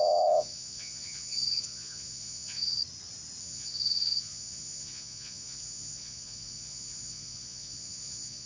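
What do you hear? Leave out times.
Spotted dove cooing.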